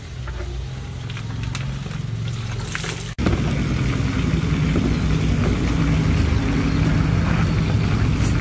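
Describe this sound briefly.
Metal wok being handled and scrubbed.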